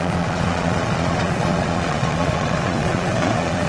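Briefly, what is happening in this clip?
Tractor engine driving a stationary threshing machine, a steady, unbroken mechanical drone.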